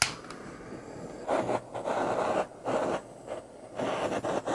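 Kitchen blowtorch: a sharp click as it is lit just after the start, then the rushing hiss of its flame in several short stretches as it browns the meringue.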